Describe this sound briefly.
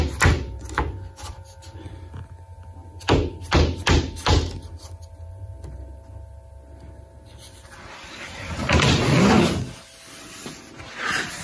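A series of sharp knocks and clunks in small groups.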